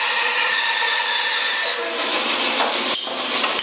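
Bandsaw running steadily while its blade cuts the waste off a glued-up wooden block; the sound changes about halfway through, and two sharp wooden knocks come near the end as the board is pulled clear of the table.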